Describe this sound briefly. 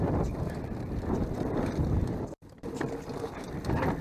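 Mountain bike descending a rough enduro trail: tyres crunching over rocks and roots, the bike's frame and parts rattling and knocking, with wind buffeting a bare chest-mounted action camera's microphone.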